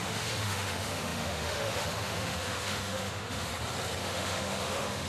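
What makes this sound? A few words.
racing truck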